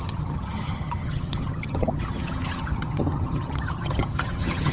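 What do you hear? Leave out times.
Wind buffeting the microphone over water lapping against a kayak hull on choppy open water, a steady low rumble with a few light clicks.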